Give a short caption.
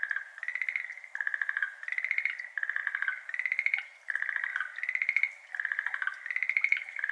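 Schlegel's green tree frog calls.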